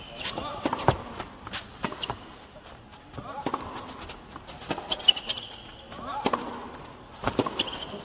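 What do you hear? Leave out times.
Tennis ball bounced on an indoor hard court in a series of sharp taps as a player gets ready to serve, with scattered voices calling out from the arena crowd.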